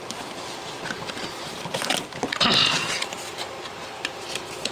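Handling of a cardboard graphics-card box: a few light knocks and a scrape of cardboard as its top flap is opened, loudest about two to three seconds in.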